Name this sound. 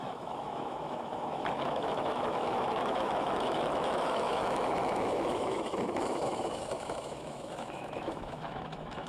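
toy wheels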